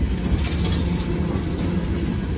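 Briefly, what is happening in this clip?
A long string of open-top coal hopper cars rolling past: a steady low rumble of steel wheels on the rails.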